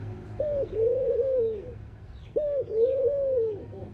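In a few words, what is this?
dove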